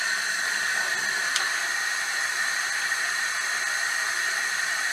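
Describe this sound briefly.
Steady, even hiss.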